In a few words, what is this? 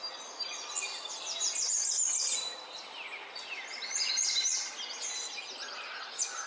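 bird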